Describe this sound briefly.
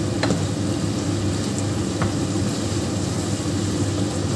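Shredded cabbage, carrot and onion sizzling in a hot frying pan while being stirred and tossed with a wooden spatula, with sharp scrapes and knocks of the spatula against the pan.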